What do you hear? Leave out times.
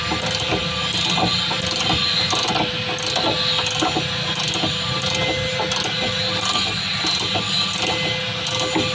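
Wrench work on the power-steering pipe fittings of a Toyota Hiace rack and pinion: rapid, irregular metallic clicking as the fittings are tightened, over a steady hum.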